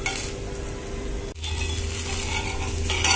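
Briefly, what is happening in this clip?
A spatula scrapes along a hot griddle under a frying pancake, with a faint sizzle, as the pancake is loosened and lifted off.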